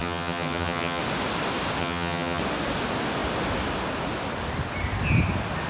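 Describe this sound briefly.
Steady hiss of drizzle falling on trees and grass.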